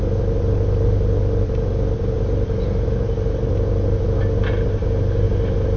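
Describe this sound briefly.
Steady low engine hum heard from inside a vehicle cab, with a few faint knocks here and there.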